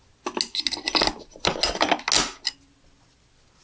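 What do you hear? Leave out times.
Small steel 1/4-20 cap screws and nylon-insert lock nuts clinking against a steel mower deck sheave as they are fitted by hand: a string of scattered light metallic clicks and rattles, with a few louder knocks.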